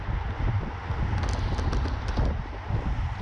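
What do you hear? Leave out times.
Wind buffeting the microphone of a camera on a moving road bicycle, a loud uneven low rumble.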